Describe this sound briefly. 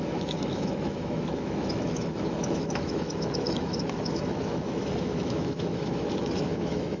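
Steady engine and road noise of a moving vehicle, a low hum that holds even without a break.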